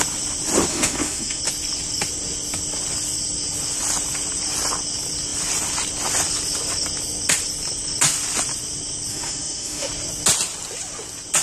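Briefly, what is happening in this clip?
Steady high chirring of crickets and other night insects.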